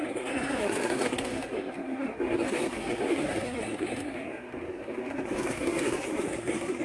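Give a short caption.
Volkswagen Kombi van driving along a sandy dirt road: steady engine and road noise, heard from inside the van.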